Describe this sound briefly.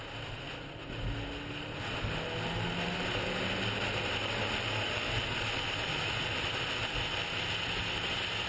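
Inside a car at highway speed: engine, tyre and wind noise.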